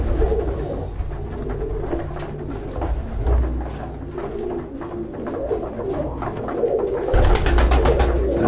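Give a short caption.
Domestic pigeons cooing continuously in a small loft as they feed at a grain trough.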